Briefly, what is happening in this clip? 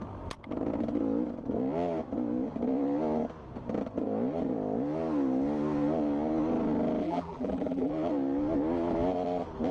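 Enduro motorcycle engine heard close up from on the bike, revving up and down over and over as the throttle is worked along a rough trail, with a few sharp knocks.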